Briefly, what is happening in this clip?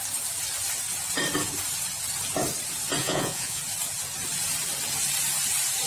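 Sliced onions and tomatoes sizzling steadily in hot oil in a nonstick kadai.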